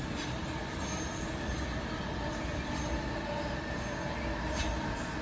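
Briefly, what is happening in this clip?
AirTrain JFK people-mover car running at speed, heard from inside the cabin: a steady rumble of wheels on the guideway with a steady motor whine and an occasional faint squeal or tick.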